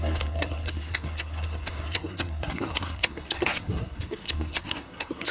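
Close-up eating sounds of chewing a mouthful of mutton curry and rice: wet mouth and lip smacks in quick, irregular clicks. A steady low hum runs under the first half.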